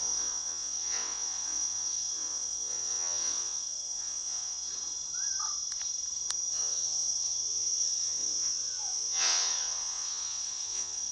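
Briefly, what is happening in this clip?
Steady, high-pitched drone of an insect chorus in the forest, unbroken throughout, with a few faint scattered clicks.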